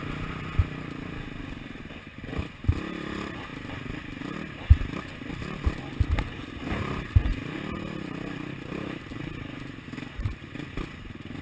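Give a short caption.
AJP SPR 310 enduro bike's single-cylinder four-stroke engine running at low revs, with knocks and clatter from the bike over rough ground.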